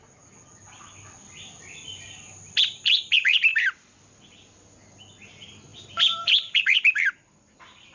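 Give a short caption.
Red-whiskered bulbul singing.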